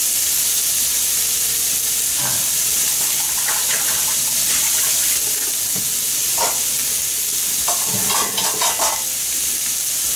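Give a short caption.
Vegetables and meat sizzling in a hot frying pan while being stirred and turned with a wooden spatula, with scrapes and knocks of the spatula against the pan.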